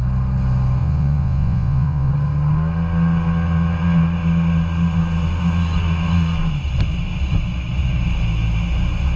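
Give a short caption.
Kawasaki Ultra 150 jet ski's three-cylinder two-stroke engine running on the water, its pitch falling and rising several times as the throttle is eased off and opened again.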